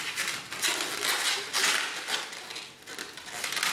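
Latex twisting balloons rubbing against each other and against hands as they are twisted and interlocked: a run of irregular scratchy rubs, loudest about two seconds in.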